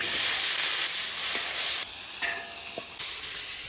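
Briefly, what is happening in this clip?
Hot oil sizzling loudly in a large wok as chopped peppers go in and are stir-fried with a metal spatula, with a few sharp scrapes and clinks of the spatula on the pan.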